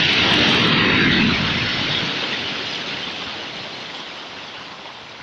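Sea surf on a pebble beach: a wave breaks loudly just after the start, and its foam washes up the shore, fading slowly over several seconds. The next wave starts to break near the end.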